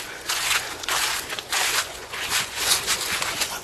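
Footsteps of a person walking at an even pace on a leaf-strewn muddy dirt trail, about one step every half second or so.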